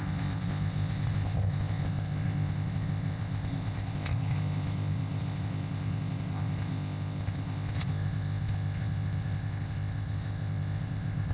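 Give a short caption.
Yamaha 50 outboard motor running at a steady speed, a constant low drone, with a few light clicks now and then.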